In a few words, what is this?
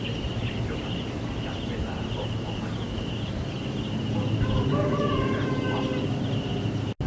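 rooster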